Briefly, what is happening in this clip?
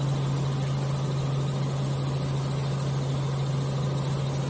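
Helicopter in steady forward flight heard from inside the cabin: a constant engine-and-rotor drone with a strong, unchanging deep hum under it.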